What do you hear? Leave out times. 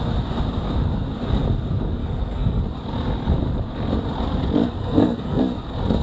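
Dirt bike engine on a trail ride, its pitch rising and falling as the throttle is worked, over a heavy rumble of wind and riding noise.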